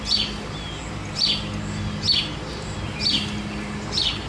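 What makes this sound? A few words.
bird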